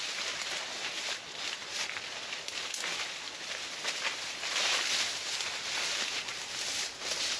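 Leaves, twigs and branches of thick bush rustling and crackling as a person pushes through the scrub, louder about halfway through and again near the end.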